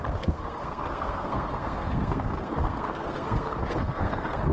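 Wind buffeting the microphone while a fat-tyre e-bike is ridden, with a low, uneven rumble.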